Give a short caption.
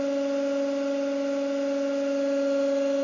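Hydraulic press pump running with a steady two-tone hum as the ram keeps loading a 3D-printed stainless-steel bicycle crank arm.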